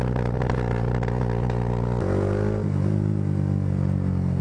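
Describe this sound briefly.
Single-cylinder 155 cc motorcycle engine running under way, heard from the rider's seat. Its pitch rises and falls with throttle and gear changes.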